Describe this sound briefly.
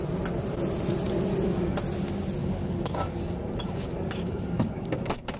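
Metal utensil clinking and scraping against a cooking pan as egg bhurji is scooped out and served: a string of sharp clinks.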